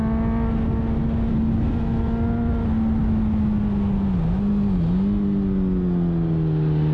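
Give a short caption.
Motorcycle engine pulling at fairly high revs, its pitch rising and falling with the throttle through a run of bends.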